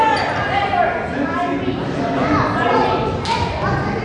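Players and spectators calling out in an echoing gymnasium, with a single sharp smack of a volleyball being hit about three and a half seconds in.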